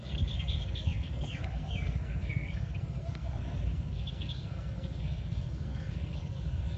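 Several birds chirping and calling, with short chirps and quick falling whistles throughout, over a steady low rumble.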